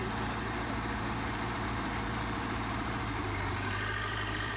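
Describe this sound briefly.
Tractor's diesel engine working hard under load in deep mud, running steadily with its note rising and falling several times as the throttle is worked.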